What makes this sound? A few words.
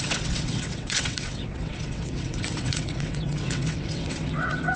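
rooster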